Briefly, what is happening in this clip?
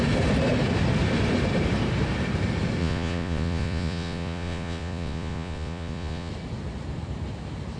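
A long passenger train of LHB coaches running past on the rails. The rumble of its wheels fades steadily as the last coach pulls away into the distance.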